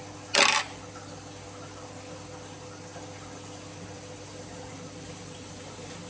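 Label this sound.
hum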